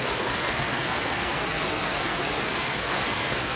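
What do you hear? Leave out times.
A small woodland brook splashing down over mossy rocks in little cascades: a steady, even rush of running water.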